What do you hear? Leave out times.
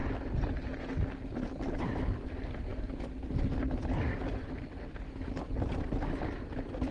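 Giant Fathom 2 hardtail mountain bike rolling fast over rocky dirt singletrack: tyres crunching on gravel with a steady hum, and repeated knocks and rattles as the bike hits rocks. Wind noise buffets a chest-mounted camera.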